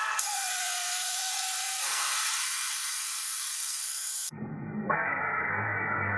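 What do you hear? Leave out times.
A 60,000 psi abrasive waterjet cutting head piercing a ballistics-gel hand: a loud, steady hiss of the high-pressure jet, with garnet abrasive fed into the stream. The hiss changes abruptly in tone several times.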